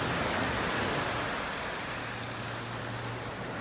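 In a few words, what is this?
ocean waves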